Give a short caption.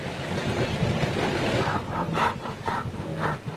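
Herd of wildebeest milling at the water's edge, a dense rumble of movement and grunting.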